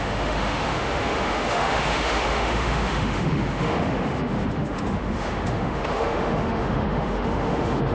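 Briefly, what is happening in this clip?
Steady city traffic noise.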